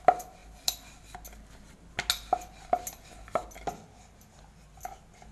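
Wooden rolling pin rolling out chapati dough on a round wooden board, knocking and clacking against the board about twice a second, each knock ringing briefly.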